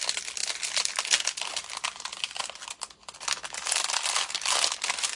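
Thin plastic packet crinkling and crackling as it is handled in the hands, an irregular run of dry crackles.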